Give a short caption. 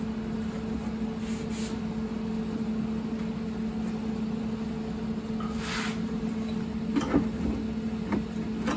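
MIG welder stitch-welding steel sheet into the rust-holed rear quarter panel at the wheel arch.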